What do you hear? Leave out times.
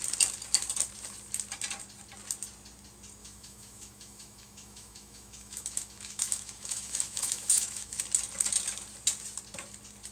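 Clear plastic bags holding plastic model-kit sprues crinkling and rustling as they are handled.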